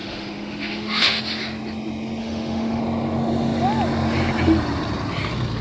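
A car approaching along the road, its engine and tyre hum growing steadily louder. A brief rush of noise about half a second in.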